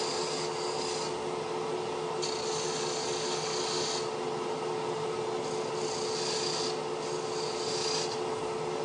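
A skew chisel shearing spinning soft white maple on a wood lathe, the cut hissing in several short passes of a second or two with brief pauses between, over the lathe's steady motor hum.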